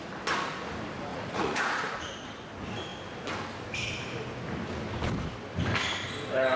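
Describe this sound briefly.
Squash rally.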